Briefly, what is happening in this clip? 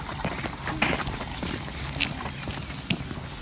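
Irregular light footfalls and small knocks on grass and gravel, with a faint steady low hum underneath.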